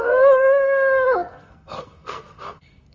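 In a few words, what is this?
woman's cry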